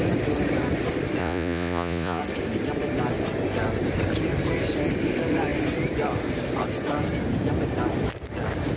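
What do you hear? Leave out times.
Steady, loud outdoor noise of wind on the microphone and sea water washing against breakwater rocks.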